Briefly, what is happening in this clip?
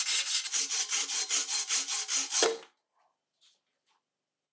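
A rotary tool with a small abrasive wheel grinding on an aluminium saw housing, its whine sagging slowly in pitch.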